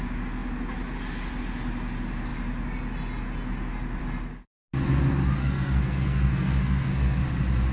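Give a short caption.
Greater Anglia Class 170 Turbostar diesel multiple unit running along the platform.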